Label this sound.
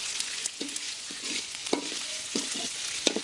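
frying food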